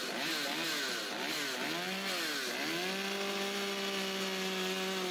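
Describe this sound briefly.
Two-stroke gasoline chainsaw revving up and down several times.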